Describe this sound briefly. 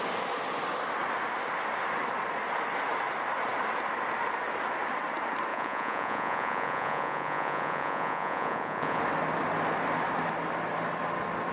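Panther Kallista roadster at speed, heard from on board: its engine running steadily under a loud rush of wind and road noise.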